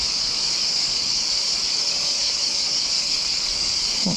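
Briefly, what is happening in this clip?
A steady, high-pitched drone from a chorus of insects.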